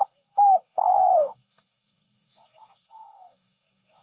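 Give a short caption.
Spotted dove (tekukur) cooing.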